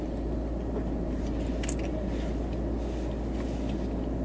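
Car engine idling while parked, a steady low hum heard inside the cabin, with a few faint light clicks.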